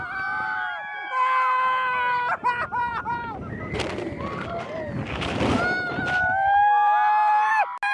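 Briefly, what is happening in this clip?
Riders screaming and whooping on a swinging pendulum thrill ride.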